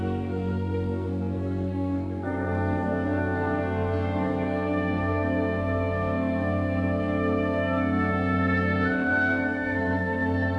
Südviertel, Essen, Deutschland - essen, philharmonie, alfred krupp concert hall, orchestra rehearsal
Im Alfred Krupp Saal der Philharmonie Essen. Der Klang einer Probe des Sinfonieorchesters Teil 1.
Inside the Alfred Krupp concert hall. The sound of a rehearsal of the symphonic orchestra.
Projekt - Stadtklang//: Hörorte - topographic field recordings and social ambiences